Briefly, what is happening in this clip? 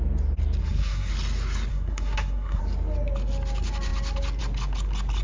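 Bamboo matcha whisk (chasen) whisking matcha and milk in a ceramic bowl.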